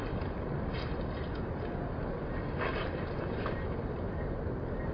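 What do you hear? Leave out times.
Low-tide ocean surf: a steady low rumble from waves breaking offshore.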